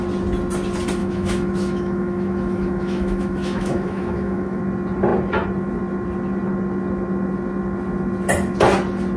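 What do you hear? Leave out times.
Steady low electrical hum made of several tones, with a few faint clicks and knocks of things being handled.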